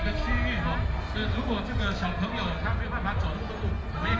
Taipei, Taiwan - Anti-nuclear movement
No NUKE, Binaural recordings
中正區 (Zhongzheng), 台北市 (Taipei City), 中華民國